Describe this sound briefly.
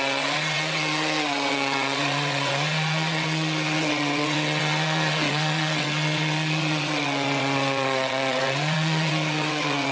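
Two-stroke chainsaw mounted on a homemade chainsaw mill, running at high revs under load while ripping a log lengthwise.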